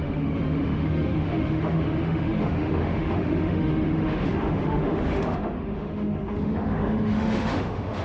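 City bus running, heard from inside the passenger cabin: a loud, steady engine drone and road rumble, with a few short rattles or knocks about halfway through and again near the end.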